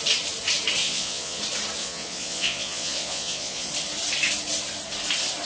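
Shower running: water spraying and splattering onto a tiled bathroom floor, a steady hiss broken by irregular splashes.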